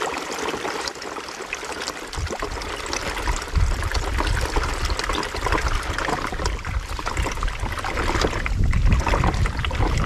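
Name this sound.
stream water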